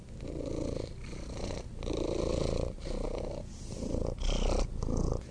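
Ginger domestic cat purring close up, in a steady rhythm of breaths in and out, just under a second per cycle.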